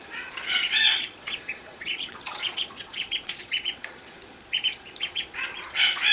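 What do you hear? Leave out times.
A brood of ducklings peeping continually as they swim in a bathtub, with louder stretches of water splashing now and then.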